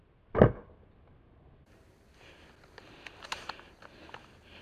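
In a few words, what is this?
knock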